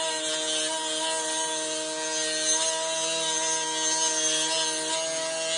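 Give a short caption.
Electric power tool running with a steady motor whine as it works wood.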